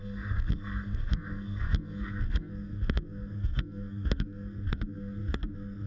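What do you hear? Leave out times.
Washing machine drum turning, heard from inside the drum.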